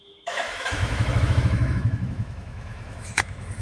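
2024 Royal Enfield Bullet 350's 349 cc single-cylinder engine started on the button, catching about half a second in, running up briefly and then settling to a steady idle through the exhaust. A single sharp click sounds near the end.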